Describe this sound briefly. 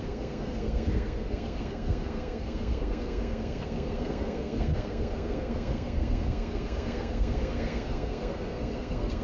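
Steady wind rush on a chest-mounted action camera's microphone, with bicycle tyres rolling on asphalt while riding along.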